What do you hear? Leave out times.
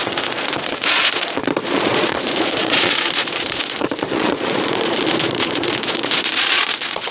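Aerial fireworks going off.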